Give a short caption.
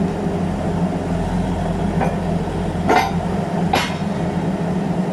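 Kaiser S2-4 walking excavator's diesel engine running steadily while its hydraulics lower one of its legs onto a foot pad.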